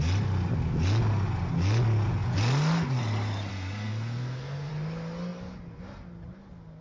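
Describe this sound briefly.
Six-cylinder engine of a modified Jeep CJ5 off-roader idling and being blipped again and again.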